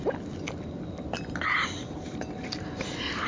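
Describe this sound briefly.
Eating by hand: chewing, lip smacks and fingers mixing rice and chicken curry on steel plates, heard as many small clicks.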